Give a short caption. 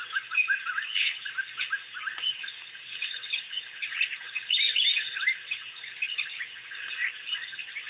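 A pack of African wild dogs twittering: a continuous chatter of many overlapping high-pitched chirps and squeaks, with louder flurries now and then.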